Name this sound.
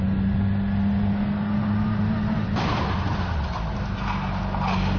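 motorcycle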